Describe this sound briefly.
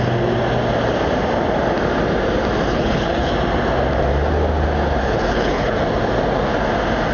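Bridge road traffic: a steady rush of passing vehicles.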